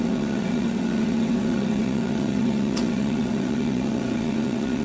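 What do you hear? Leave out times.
CNC-machined metal gyroscope spinning on its pivot point: a steady hum whose pitch slowly falls as the rotor loses speed.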